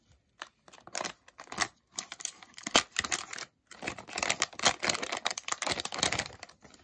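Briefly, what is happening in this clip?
Bubble wrap being unwrapped by hand: continuous crinkling and tearing of the plastic.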